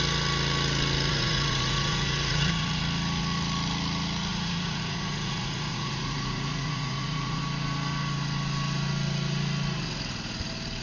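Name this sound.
trencher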